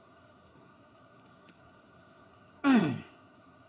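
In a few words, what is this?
laptop cover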